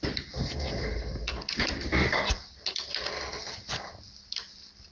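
Handling noise with sharp metal clicks and scrapes as an adjustable wrench is set onto a threaded aluminium oil-line fitting on a Ford Model T engine block and worked on it; a last click comes near the end.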